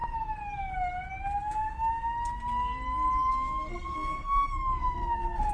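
Emergency vehicle siren wailing in slow rises and falls of pitch, heard from inside a moving van over low engine and road rumble.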